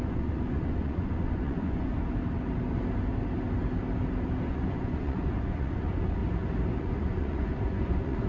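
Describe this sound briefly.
Range Rover L322 driving at a steady cruise on a highway, heard from inside the cabin: an even engine drone with road noise, unchanging throughout.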